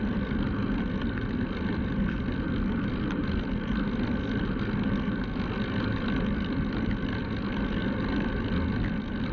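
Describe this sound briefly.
Steady rumble of wind buffeting a handlebar-mounted action camera's microphone on a moving road bike, mixed with the hum of tyres rolling on asphalt.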